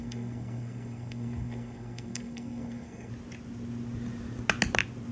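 Steady low electrical hum with scattered faint clicks, and a short cluster of sharper clicks near the end.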